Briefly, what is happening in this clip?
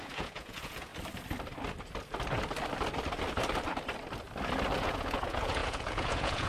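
Mountain bike descending a rocky stair set and stony trail: tyres and frame rattling and clattering over steps and loose rock, with wind buffeting the microphone.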